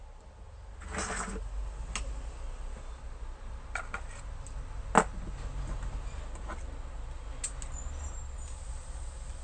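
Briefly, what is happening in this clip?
Scattered clicks and knocks of metal mixer grinder motor parts and hand tools being handled during reassembly, over a low steady rumble.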